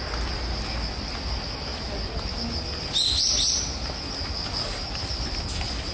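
Outdoor ambience: a steady high-pitched insect drone, with one short bird chirp about halfway through, over a low rumble.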